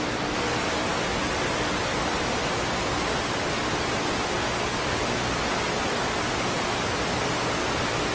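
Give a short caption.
Steady static hiss from an audio signal fault.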